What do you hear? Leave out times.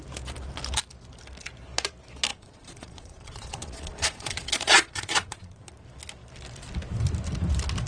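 Irregular clicks, taps and rustling, like gear and rock being handled.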